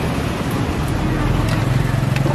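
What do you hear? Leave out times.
A motor running steadily under general street bustle.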